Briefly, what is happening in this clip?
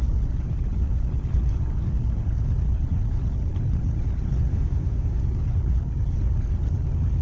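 Volvo FH 460 truck's six-cylinder diesel and road noise rumbling steadily while driving.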